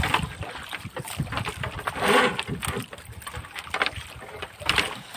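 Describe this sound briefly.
Wind on the microphone and sea water slapping against the hull of a small fishing boat, in uneven gusts, with a few sharp knocks from gear being handled aboard.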